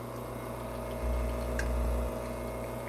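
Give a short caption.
Lelit espresso machine's pump running steadily through a shot, a constant hum as espresso flows into the cup.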